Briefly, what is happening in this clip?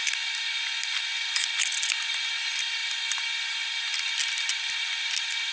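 Stovetop cooking.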